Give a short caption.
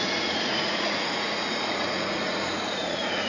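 Steady engine-like drone with a crowd's chatter behind it.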